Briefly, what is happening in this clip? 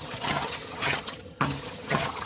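Wet squelching and slapping of salted napa cabbage being tossed by a rubber-gloved hand with chili-pepper seasoning in a large bowl, in irregular smacks and rustles.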